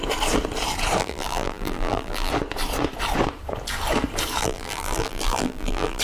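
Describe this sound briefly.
Close-miked biting and crunching of a block of white frosty ice soaked in cola, a dense run of crisp crunches with no pause.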